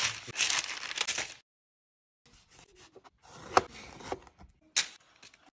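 Food-prep handling sounds: a rustling, brushing noise for about a second and a half, then a knife slicing through lemons, with sharp taps of the blade on the cutting board, two of them loudest.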